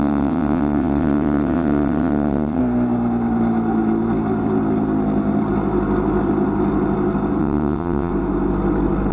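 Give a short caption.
Engine of a moving road vehicle running under way, with road and wind noise.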